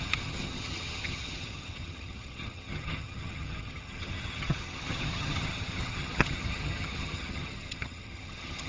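Heavy storm surf breaking and churning against a rock revetment, a steady rushing roar mixed with wind on the microphone. A few sharp knocks cut through it, the loudest about six seconds in.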